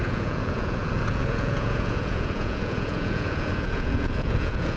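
Motorcycle running along the road in traffic, with wind rushing over the microphone: a steady, dense engine-and-wind noise.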